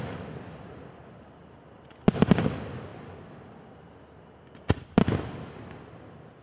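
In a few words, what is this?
fireworks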